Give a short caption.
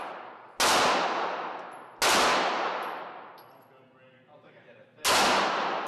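Glock 20 10mm Auto pistol fired in an indoor range, each shot ringing out with a long echoing tail.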